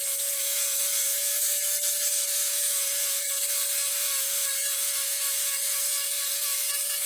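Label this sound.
angle grinder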